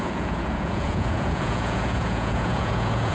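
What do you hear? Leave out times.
Heavy diesel engines of bulldozers and a dump truck running under load, the engine note shifting up and down several times as they work.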